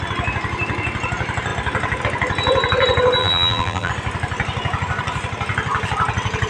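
An engine idling steadily, a low even pulse of about ten beats a second, with a couple of short faint sounds over it about two and a half seconds in and near the end.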